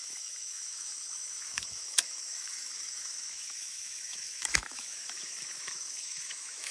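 Steady high-pitched insect chorus, with a few sharp knocks: two close together about one and a half seconds in, and a louder one about four and a half seconds in.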